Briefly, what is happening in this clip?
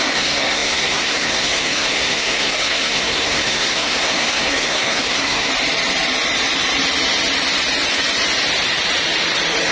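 Horizontal band sawmill running steadily, its blade cutting lengthwise through an old teak beam: a continuous loud whirring hiss with no pauses.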